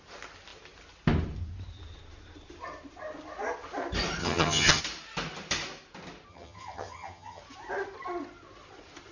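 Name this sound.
puppy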